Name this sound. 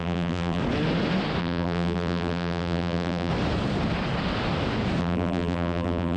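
dirt bike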